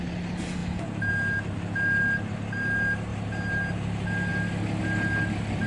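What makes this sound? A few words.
backup alarm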